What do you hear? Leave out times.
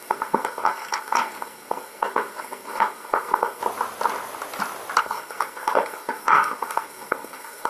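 Light irregular tapping, scraping and crinkling of a cardboard doll box and its packaging being handled while the doll is worked free.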